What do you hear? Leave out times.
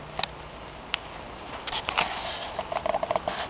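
Soft scattered rustles and small clicks from a goat nosing about in straw bedding.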